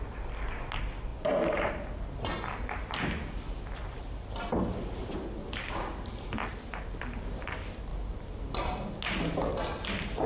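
Snooker balls clicking and knocking as they are handled and set on the table, scattered through the hall's low hum; the loudest knock comes about one and a half seconds in and a sharp click near the middle.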